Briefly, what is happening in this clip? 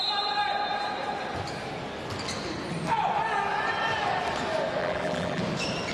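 Futsal match in an indoor arena: a referee's whistle ends just as the free kick is taken.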